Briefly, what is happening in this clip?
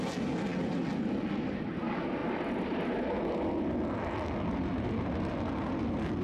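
Mitsubishi F-2 fighter's single F110 turbofan jet engine at high power with the afterburner lit during a display turn: a loud, steady rushing roar that stays constant throughout.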